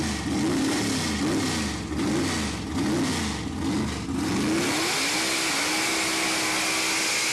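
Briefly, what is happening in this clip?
First-generation Chevrolet Camaro drag car's engine revving hard, its revs swinging up and down.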